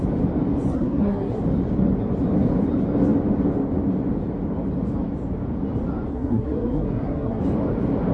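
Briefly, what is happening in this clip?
Steady running noise heard from inside a new Korean-built Cairo Metro Line 3 train car moving through a tunnel: a low rumble and hum from the wheels and drive. Faint high ticks come through now and then.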